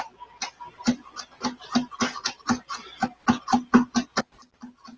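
A quick run of faint, sharp clicks, about four or five a second and slightly uneven, thinning out and fading in the last second.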